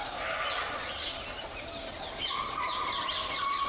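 Forest ambience with birds calling: a run of short, repeated chirps throughout, joined about halfway through by a steady, held note.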